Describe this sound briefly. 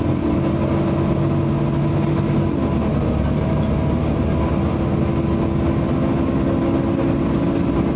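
Wright StreetCar bus's Volvo B7LA engine running with its loud cooling fan, a hoover-like whirr, heard from inside the passenger saloon.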